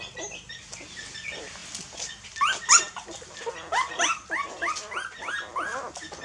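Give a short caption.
Young puppies nursing from their mother: many short suckling smacks and clicks throughout.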